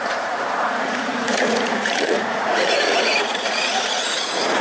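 Traxxas short-course RC truck: two sharp knocks about a second and a half and two seconds in, then the small electric motor whirring and tyres scrabbling on dirt as the truck drives off. The sound stops shortly before the end.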